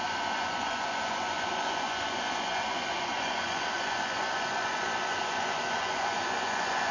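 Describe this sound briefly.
Handheld heat gun running steadily, its fan blowing hot air with a steady high whine over the rush, used to heat-seal window tint film onto car door glass.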